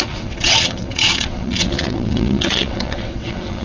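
A hand-held tape runner rolling adhesive onto paper: its little gear mechanism whirs in several short strokes, the loudest a little under three seconds in, with paper rustling as the pieces are pressed down.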